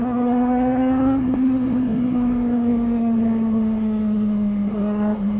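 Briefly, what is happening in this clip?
Benelli 600i inline-four engine through dual SC Project slip-on exhausts, pulling hard through the gears.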